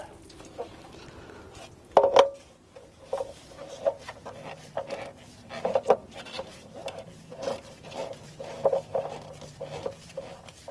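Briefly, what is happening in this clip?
Irregular light knocks, clicks and rattles as a spin-on fuel filter is handled and fitted onto its filter head in a diesel truck's engine bay.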